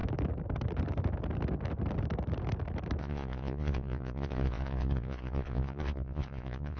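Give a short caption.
Heavy wind buffeting the microphone over a low, steady rumble of a car driving on the road, as from a phone held at an open car window.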